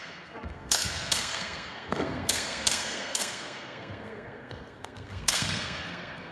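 Steel feder longswords clashing blade on blade about six times in a quick exchange, each strike a sharp metallic ring that echoes through a large sports hall.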